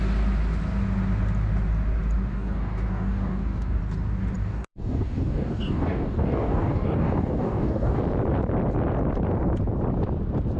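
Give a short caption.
A car engine idling close by, a steady low hum that fades.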